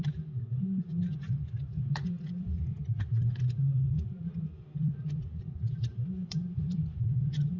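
Scattered small sharp clicks and taps of plastic and metal as a Samsung A04 phone is taken apart with a small screwdriver. They sound over a steady low rumble in the background.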